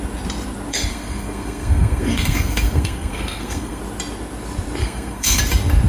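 A stainless-steel serving spoon clinking against a steel bowl and plate, with a few scattered clinks and one sharp clink near the end as the loudest.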